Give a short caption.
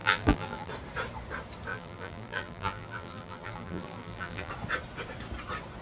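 Dogs panting, a sign of cooling down in the heat.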